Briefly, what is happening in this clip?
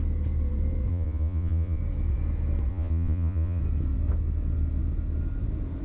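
Cab of a BLS RABe 515 'MUTZ' electric multiple unit under way: a steady low rumble with the traction drive's whine rising slowly in pitch as the train picks up speed.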